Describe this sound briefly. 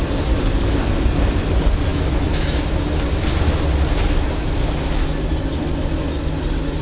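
1923 Brill trolley car running along the track, heard from on board: a steady rumble with a steady hum.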